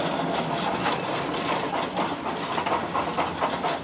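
A 1:8 scale model locomotive running on its garden track, a steady mechanical whir from its drive.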